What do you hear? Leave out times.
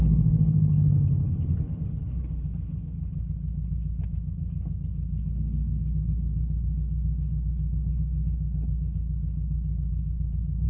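Cabin sound of a Subaru BRZ's flat-four running through a catless header and straight-piped exhaust.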